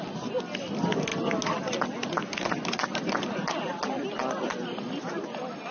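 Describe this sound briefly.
Distant voices of players and onlookers calling out across an open soccer field.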